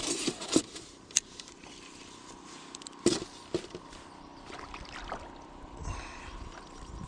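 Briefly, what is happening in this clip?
Wind rumbling on the microphone, with scattered clicks, a few sharp knocks and a brief scrape as a fishing rod and spinning reel are handled in a plastic kayak.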